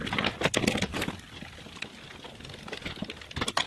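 A socket ratchet clicking in quick runs as it loosens the 12 mm nuts on the intercooler pipe, with a lull in the middle and a few more clicks near the end.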